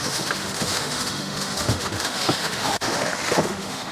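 Cardboard carton and plastic wrapping rustling and scraping as a flat desk panel is pulled out of its box, with scattered clicks and one louder knock late on.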